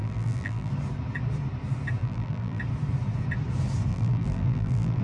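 Low road and tyre rumble inside the cabin of an electric Tesla Model 3, growing louder toward the end as the car gathers speed from a crawl. Over it the turn signal ticks steadily, about once every three quarters of a second, and stops about three seconds in.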